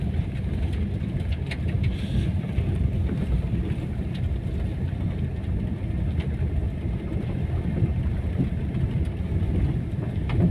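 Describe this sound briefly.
Daihatsu Ayla's 1.2-litre four-cylinder engine and its tyres on loose stones, heard inside the cabin as a steady low rumble while the car creeps along a rough gravel lane. A few sharp clicks of stones come through here and there.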